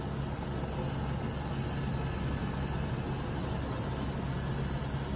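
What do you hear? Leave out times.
Inside the cockpit of an Airbus AS350 Écureuil helicopter in flight: the main rotor and turbine engine running steadily, a constant low drone with a faint high whine above it.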